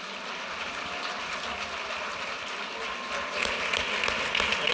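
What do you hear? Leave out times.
Audience applauding.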